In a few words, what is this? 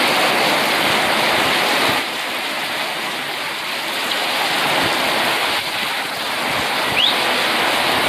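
rain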